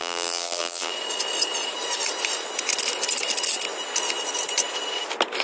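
Handheld Dremel rotary tool running with a steady high-pitched whine as its bit grinds into a plastic model car body, with scratchy scraping as it cuts. The whine stops near the end with a click.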